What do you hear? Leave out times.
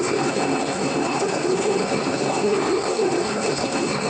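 Steady hum of workshop machinery with a thin high-pitched whine over it.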